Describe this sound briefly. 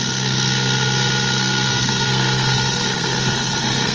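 Eastwood TIG 200 welder's AC arc on aluminium: a steady, loud buzz with a hiss.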